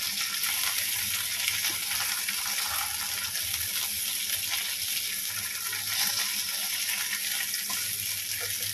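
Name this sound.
frying food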